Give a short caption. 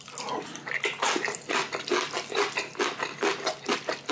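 Close-miked eating of spicy ramyeon noodles: steady wet chewing and lip smacking with short slurps, and some crunchy bites.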